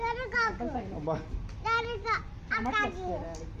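Speech only: a young child's high voice and adults calling out in short, excited phrases.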